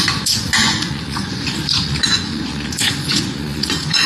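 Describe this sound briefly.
Metal spoon clinking and scraping on a ceramic plate as rice is scooped up, a scattered series of sharp clicks over a steady low hum.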